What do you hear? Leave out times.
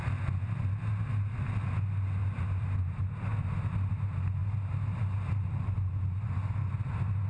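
Car engine and road noise heard from inside the cabin on a track lap: a steady low drone, with the engine note climbing in pitch in places as the car accelerates.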